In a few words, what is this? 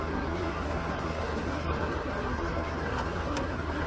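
sledgehammer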